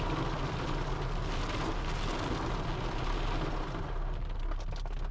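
Mahindra Scorpio N 4x4 driving on a rough off-road mountain track: a loud, steady rumble with crackling noise from the tyres and road. The crackle eases a little about three and a half seconds in.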